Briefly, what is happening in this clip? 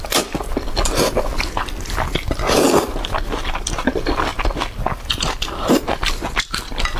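Close-miked eating sounds: biting and chewing soft, saucy food, with a steady run of short wet mouth clicks and now and then a louder smacking mouthful.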